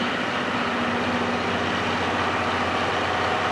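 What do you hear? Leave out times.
KiHa 181 diesel express railcar drawing slowly up to the platform.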